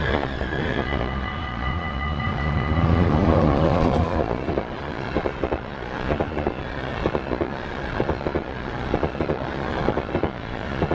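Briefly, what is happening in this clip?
Level-crossing warning bells ringing with a quick steady pulse.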